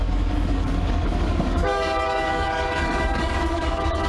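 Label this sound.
train horn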